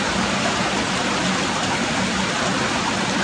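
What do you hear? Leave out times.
Steady rushing of river water flowing, an unbroken noise of running water.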